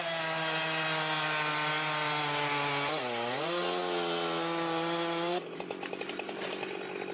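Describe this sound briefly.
Two-stroke chainsaw cutting into a large tree trunk at full throttle.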